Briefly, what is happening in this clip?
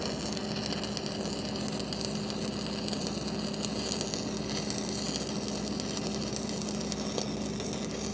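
Stick-welding arc of a cellulose pipe rod burning steadily as a hot pass is run over a thinly ground root bead on steel pipe: an even crackle and hiss, over a steady low hum.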